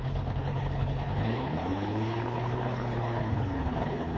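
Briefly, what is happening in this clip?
A light aircraft's piston engine runs steadily.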